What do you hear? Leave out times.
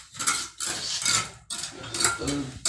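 Metal hand tool scraping and knocking against a masonry wall and rubble: a string of irregular, sharp scrapes.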